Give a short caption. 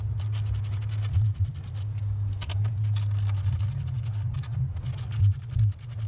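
Ratchet socket wrench clicking in quick runs as bolts are undone from a front panel plate, with a few tool scrapes, over a steady low hum.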